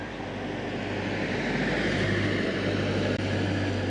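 Steady rushing rumble of motor traffic with a low hum underneath, building to its loudest around the middle and easing slightly near the end.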